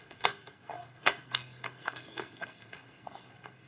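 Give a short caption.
Fingers mixing rice and mustard-fish curry on a steel plate.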